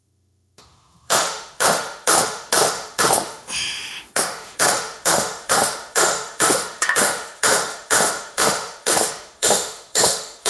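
A big hammer striking the rock shaft of a John Deere 3038e rock shaft valve manifold, driving the shaft out with the Woodruff key still in place. Steady, evenly spaced blows, about two a second, start about a second in, each with a short metallic ring.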